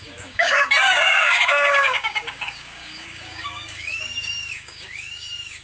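A rooster crows loudly, starting just over half a second in and lasting about a second and a half. Later come two short, high, arching calls about a second apart.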